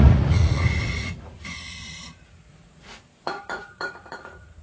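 Aerosol can of brake parts cleaner sprayed in two short hissing bursts into a small engine's intake, with a faint whistle to the spray. It opens with a loud hit that fades over about a second, and a few light metallic clinks follow near the end.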